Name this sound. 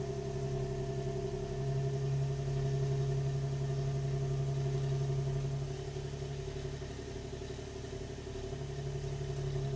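car engine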